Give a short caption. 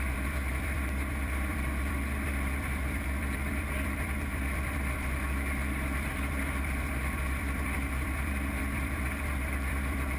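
Lowered VW Beetle autocross car's engine idling steadily, heard from inside the cab, with no revving.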